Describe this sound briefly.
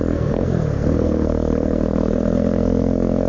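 Motorcycle engine, a Bajaj Pulsar NS200's single-cylinder, running steadily.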